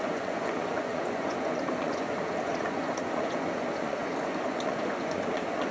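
Steady hissing background noise with a few faint ticks.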